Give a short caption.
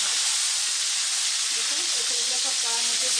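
Young green jackfruit pieces frying in hot oil in an aluminium kadai: a loud, steady sizzle.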